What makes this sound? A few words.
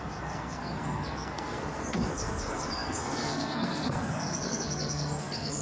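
songbird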